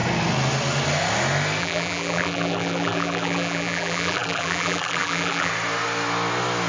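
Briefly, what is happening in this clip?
Supercharged multi-engine modified pulling tractor at full throttle, dragging a weight-transfer sled down the track.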